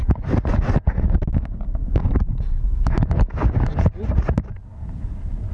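Irregular knocks, bumps and rustling from a helmet-mounted camera being handled and moved, with low rumbling underneath.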